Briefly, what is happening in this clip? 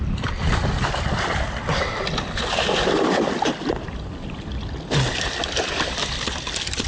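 A hooked carp splashing at the water's surface close to the bank while it is brought in and scooped into a landing net.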